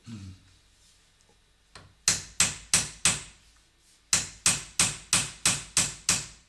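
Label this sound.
hammer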